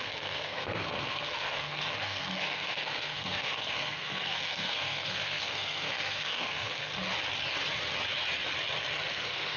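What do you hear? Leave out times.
Shrimp sizzling in hot oil and sauce in a nonstick wok, a steady hiss broken by the clicks and scrapes of a spatula stirring them.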